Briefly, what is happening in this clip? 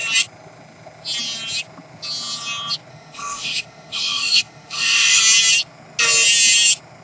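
Kupa Manipro electric nail drill (e-file) running with a steady motor hum.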